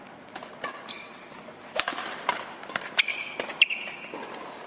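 Badminton rally: a string of sharp hits of rackets on the shuttlecock, with shoes squeaking briefly on the court floor partway through.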